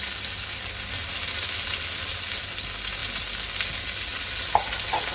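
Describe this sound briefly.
Idli batter frying in hot coconut oil in the wells of an unniyappam pan: a steady sizzling hiss as each spoonful goes in. A few short ticks sound over it.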